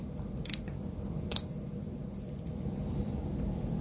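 Small four-position slide switch on a circuit board clicking as it is slid between positions: a quick cluster of clicks a little over half a second in, then a single click about one and a half seconds in, over a faint low hum.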